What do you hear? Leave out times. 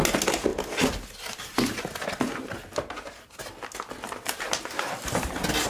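Cardboard rustling and scraping, with irregular knocks and taps, as boxed firework batteries are shifted about and pulled out of a cardboard shipping carton.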